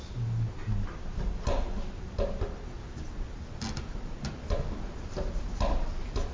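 Scattered sharp clicks and knocks, about seven over a few seconds, of a metal engine valve cover being handled and set down onto the cylinder head.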